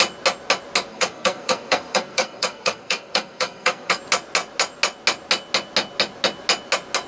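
A hand hammer strikes red-hot steel in quick, even blows, about four a second, each with a short metallic ring. The glowing tip of a spoon bit is being forged over a round-topped steel post to form its curved cutting tip.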